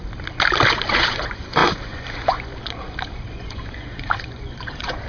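Pond water splashing and sloshing as a large channel catfish is lowered into the shallows and held there by hand for release. The biggest splash comes about half a second in, with a shorter one soon after, then small drips and light sloshing.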